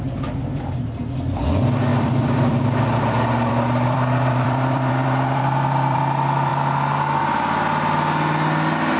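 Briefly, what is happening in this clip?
Chevy pickup engine exhaust through a FloJo muffler.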